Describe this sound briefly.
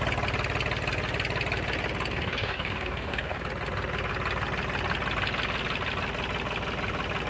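Tractor diesel engine running at a steady idle while it drives a PTO-shaft spray pump. Over it a hissing water spray swells and fades.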